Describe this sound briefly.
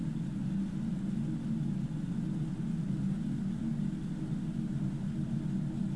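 Pontoon boat's outboard motor running steadily under way, a loud even low drone.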